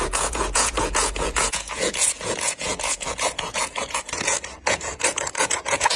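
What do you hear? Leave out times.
Utility knife blade sawing back and forth through the glued seam between a basketball shoe's upper and its foam midsole, cutting the upper away from the sole.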